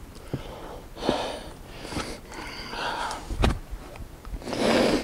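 A hiker breathing hard: about four noisy breaths spaced a second or so apart, the last and loudest near the end, with a single dull thud a little past the middle.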